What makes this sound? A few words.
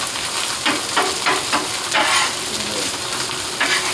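spatula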